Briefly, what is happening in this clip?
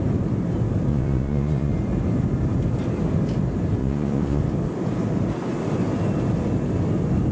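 Airbus A320-216 rolling along the runway, heard inside the cabin: a loud, steady rumble of its CFM56 jet engines and the wheels on the runway.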